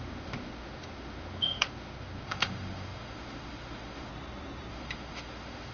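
Scattered small clicks and taps of the plastic and metal parts of a disassembled Milwaukee M12 drill being handled and fitted by hand, with a brief squeak just before the loudest click about one and a half seconds in.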